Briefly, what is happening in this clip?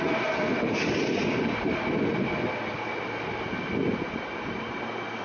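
Kintetsu electric commuter trains.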